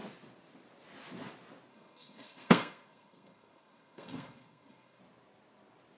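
Scuffling and soft thumps of hand-to-dog play-wrestling with a pitbull, with one sharp knock about two and a half seconds in.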